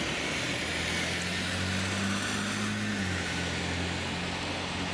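Classic cars driving past at low speed: a steady engine drone with tyre and road noise, its pitch dropping a little about three seconds in.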